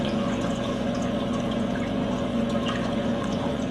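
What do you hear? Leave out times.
Water flowing and gurgling steadily, with a steady hum beneath it and many small scattered ticks and pops.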